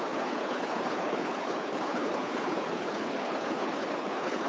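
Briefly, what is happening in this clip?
Steady rushing of running water, an even unbroken hiss at one level throughout.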